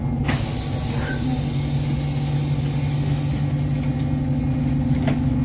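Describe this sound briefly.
City bus heard from inside the cabin: a steady low hum from the running bus.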